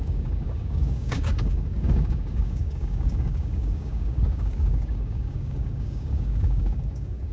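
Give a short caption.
Inside a moving car: a steady low rumble of the engine and tyres on a wet, rutted unpaved road, with the odd knock from the bumps.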